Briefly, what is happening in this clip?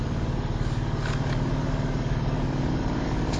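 A motor running steadily with a low hum, its pitch drifting slightly a couple of times.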